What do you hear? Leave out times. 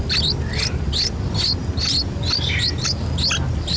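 Bulbul nestlings begging in the nest.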